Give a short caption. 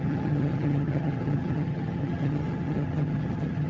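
Cabin noise of an Airbus A350-900 in flight, its Rolls-Royce Trent XWB engines and the airflow giving a steady drone with a constant tone over it.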